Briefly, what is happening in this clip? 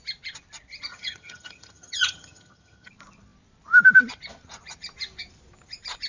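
Yellow-vented bulbul calling.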